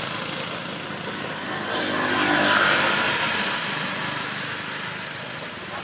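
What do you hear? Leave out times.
A motor vehicle passing by.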